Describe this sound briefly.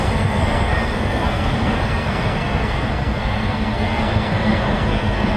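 Freight train of autorack cars rolling past, a steady noise of steel wheels on rail.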